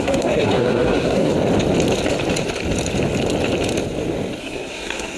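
Mountain bike riding fast down a dirt forest trail, heard from a helmet-mounted camera: wind rushing over the microphone and tyres rolling over dirt and stones, with scattered small clicks and rattles from the bike and trail.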